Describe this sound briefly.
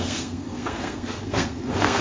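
Duvet and sheets rustling in a string of soft, irregular swishes as a person stirs in bed and gets up.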